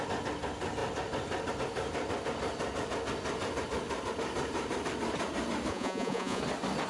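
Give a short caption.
Steam locomotive working, its exhaust chuffing rhythmically.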